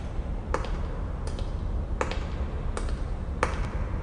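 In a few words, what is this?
footsteps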